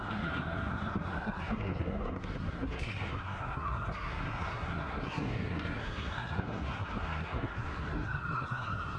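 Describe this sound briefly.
OTL Storm electric go-kart at racing speed, heard from on board: the motor's whine rises and falls with speed over a steady rumble. The tyres squeal briefly in corners several times.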